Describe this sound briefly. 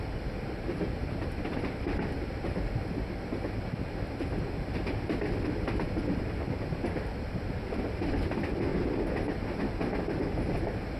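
Passenger train running at speed, heard from a carriage.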